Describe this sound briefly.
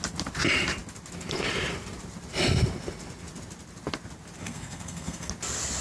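A person sniffing and breathing quietly, with a few small knocks and rustles.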